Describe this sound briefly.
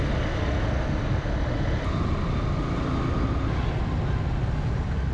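Steady rumble of wind on the microphone and road and traffic noise, heard from a vehicle moving along a busy street.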